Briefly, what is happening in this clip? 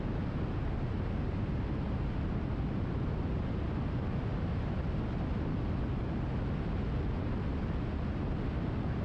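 Microlight aircraft in flight: a loud, steady rush of wind and engine noise, with wind buffeting the microphone.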